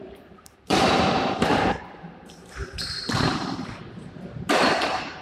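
Badminton play in an echoing indoor hall: three loud, sudden hits, each followed by a fading echo.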